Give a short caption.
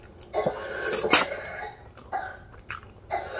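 A person chewing a mouthful of spaghetti in meat sauce close to the microphone.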